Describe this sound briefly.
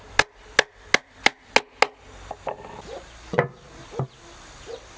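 Hammer driving nails into a wooden board lid on top of a hollow log section.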